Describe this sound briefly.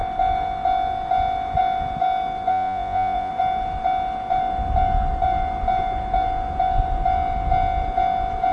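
Level-crossing warning bell ringing in an even, rapid repeating pattern, while a JR Freight electric locomotive hauling container wagons approaches.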